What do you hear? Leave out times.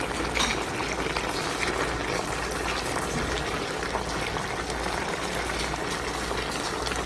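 A pot of beef pochero stew simmering, a steady bubbling with a couple of sharper pops.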